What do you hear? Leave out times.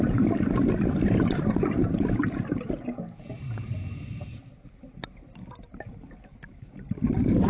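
Scuba diver breathing on an open-circuit regulator underwater.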